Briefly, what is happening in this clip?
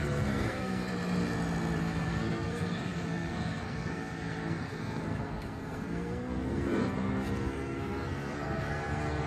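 Small engine of a child's yellow quad bike running as it is ridden.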